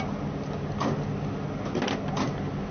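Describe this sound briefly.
Steady low background hum with scattered small clicks and knocks of tins and utensils on a metal paan counter.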